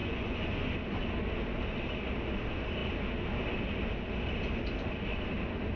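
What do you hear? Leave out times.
Tokaido Shinkansen bullet train running at speed, heard from inside the passenger cabin: a continuous low rumble with a rushing hiss.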